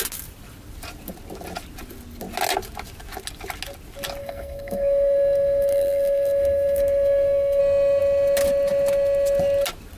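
Several sharp handling clicks, then a single-phase electric motor wired with a capacitor runs with a steady high whine for about five seconds and cuts off suddenly with a click.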